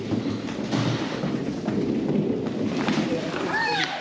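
Steady rubbing rumble of a rider sliding down a long railed miners' slide, with a few light knocks along the way.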